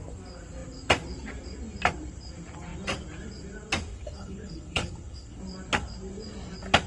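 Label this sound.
pickaxe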